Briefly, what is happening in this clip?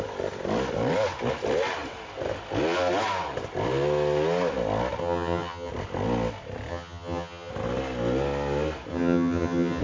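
Off-road dirt bike engine revving up and down in short repeated bursts, with knocks and clatter in between.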